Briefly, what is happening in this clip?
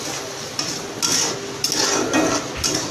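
Metal spatula stirring and scraping a wet tomato-and-onion masala around a kadai.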